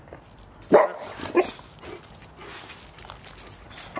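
A dog barking twice: a sharp bark about a second in and a shorter one just after.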